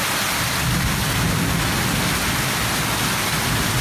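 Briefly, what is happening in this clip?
Heavy rain pouring down steadily and splashing into puddles on a waterlogged lawn.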